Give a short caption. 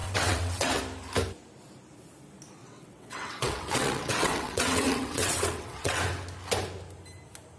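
WLtoys 12402-A RC truck, with its 550 motor, driving down tiled stairs. Its wheels and chassis knock on the steps in two runs of quick thuds, with the motor's low drone under them.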